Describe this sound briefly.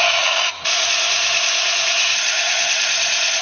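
A walnut letter-opener blank sanded against an abrasive disc spinning on a lathe, in several clips that cut in and out abruptly, some with a steady motor hum beneath the rubbing.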